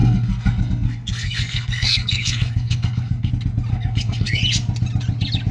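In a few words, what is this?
engine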